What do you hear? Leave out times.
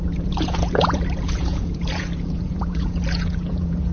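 Lake water bubbling and gurgling at the shoreline, with many small irregular plops and splashes over a steady low hum.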